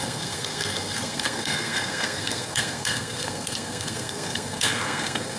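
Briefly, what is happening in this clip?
Light, irregular metallic clicks and ticks from the carriage of a Monroe model K mechanical calculator being handled as it is removed; a handful of the clicks are sharper than the rest.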